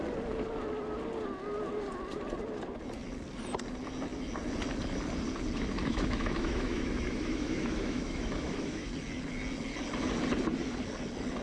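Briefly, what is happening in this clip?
Mountain bike riding fast down dirt singletrack, heard from a camera on the rider.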